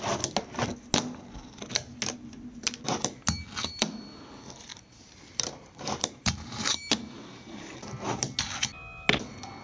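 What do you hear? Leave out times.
Fingerboard (finger skateboard) tricks on a granite countertop: irregular sharp clacks as the little board pops and lands, with stretches of the small wheels rolling on the stone between them.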